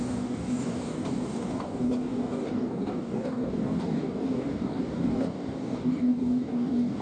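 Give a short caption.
Train of British Railways Mark 1 passenger coaches rolling slowly past, wheels clicking over the rail joints.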